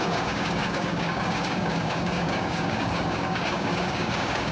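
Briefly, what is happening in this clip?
Engine-driven coconut husk grinding machine running steadily while shredding coconut husk into fibre and dust.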